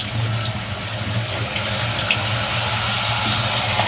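Potato finger chips deep-frying in hot oil in a kadhai: a steady sizzle that grows a little louder, with a few small pops.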